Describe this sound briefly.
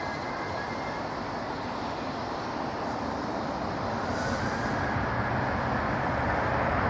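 Airbus A380's four Rolls-Royce Trent 970 turbofans running at taxi power as the airliner rolls slowly along the ground.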